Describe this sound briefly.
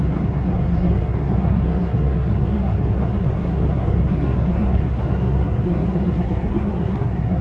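Narrowboat's inboard engine running steadily while cruising, heard through the hull.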